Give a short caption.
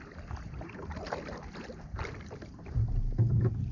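Kayak paddling: the paddle blades dip and splash in the water, with small knocks and drips.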